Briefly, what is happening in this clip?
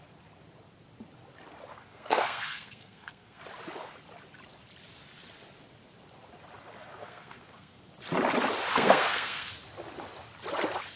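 Calm sea.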